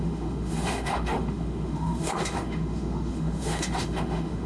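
Kitchen knife cutting a small white onion on a wooden cutting board: a few separate cuts and scrapes, the sharpest a little past two seconds in, over a steady low hum.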